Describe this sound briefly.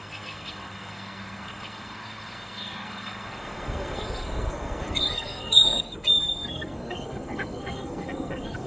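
Small songbirds chirping at a seed feeder.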